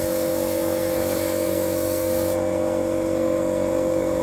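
A motor-driven pump running with a steady two-tone hum, while oil sprayed from a hand-held wand hisses and then stops about two and a half seconds in.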